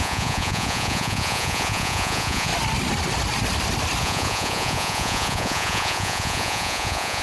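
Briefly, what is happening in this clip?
Small waves breaking and washing up over the sand in the shallows, a steady surf wash that swells slightly as each wave comes in. Wind buffets the microphone throughout.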